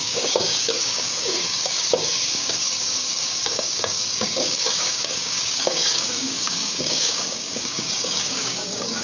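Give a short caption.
Chicken pieces frying in hot oil with onion, garlic and spices in a large metal pot, sizzling steadily while a metal ladle stirs them. The ladle scrapes and clacks against the pot many times.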